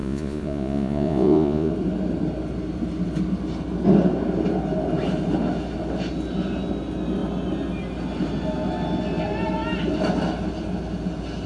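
Steady low hum of room noise, with faint, muffled voices in the background.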